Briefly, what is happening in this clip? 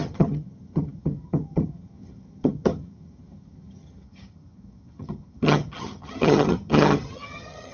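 Wooden knocks and bumps as the cedar-strip canoe hull is handled on its plywood stand: a quick run of sharp knocks.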